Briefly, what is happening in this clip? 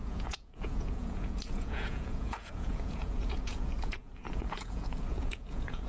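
Close-miked biting and chewing of a chocolate-coated horn-shaped bread: many sharp crackles and clicks of the chocolate coating and soft bread being eaten, over a steady low rumble.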